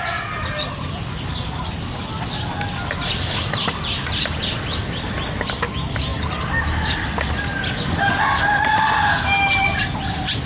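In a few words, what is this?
rooster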